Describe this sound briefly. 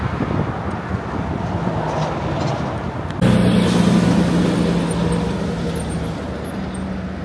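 Road traffic with cars and heavy trucks running past.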